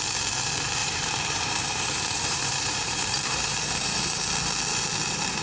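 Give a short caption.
Gasless flux-cored MIG welding arc burning steadily without a break, laying a bead on 6 mm steel plate at about 140 A and 19.8 V, throwing spatter.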